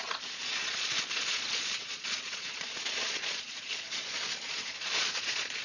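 Tissue paper crinkling and rustling continuously as hands unwrap a small toy from it, a little louder about one and a half seconds in and again near the end.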